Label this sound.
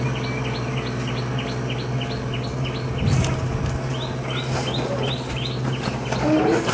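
vehicle engine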